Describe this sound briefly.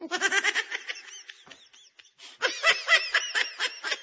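High-pitched laughter in rapid ha-ha pulses.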